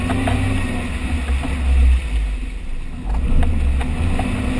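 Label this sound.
car engine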